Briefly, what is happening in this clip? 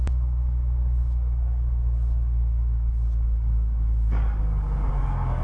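Steady low rumble of a car driving at freeway speed, heard from inside the cabin: engine and tyre road noise.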